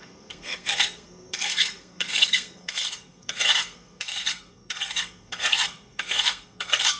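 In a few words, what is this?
metal file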